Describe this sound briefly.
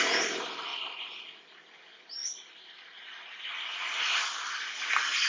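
Outdoor ambience: three slow swells of rushing noise rise and fall.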